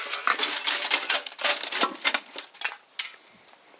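Rapid clattering and rattling of thin sheet metal as a smashed toaster and stereo casing are handled and set down. The clatter dies away about three seconds in.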